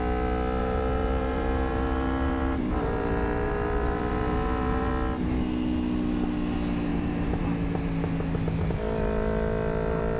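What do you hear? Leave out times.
Carbureted Kawasaki Ninja 250R's parallel-twin engine through a Termignoni exhaust, heard from the rider's seat.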